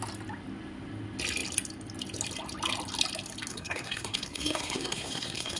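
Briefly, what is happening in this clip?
Running water trickling and dripping, a nature water-sound track, over a steady low hum.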